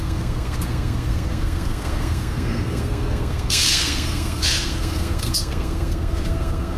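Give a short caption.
Volvo B9TL double-decker bus on the move, heard from inside.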